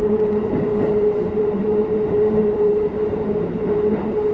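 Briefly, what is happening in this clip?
Shin-Keisei electric commuter train running at speed, heard from inside the front car: steady running noise with a constant high hum over it.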